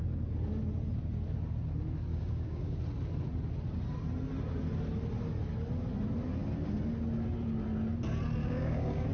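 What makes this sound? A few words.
car engine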